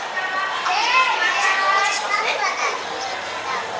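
Crowd chatter with children's high voices calling out and talking.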